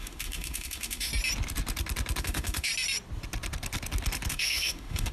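Micropets toy bear's small motor and plastic gears clicking rapidly and evenly as it moves in the hand, with a brief pause about two and a half seconds in.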